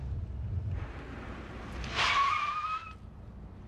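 Car tyres squealing for about a second as the car brakes hard, after a low engine rumble, with a slightly rising squeal that cuts off as the car stops.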